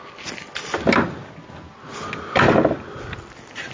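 Handling noise from the camera mount being repositioned: two clunks about a second and a half apart, the second with a short rattle.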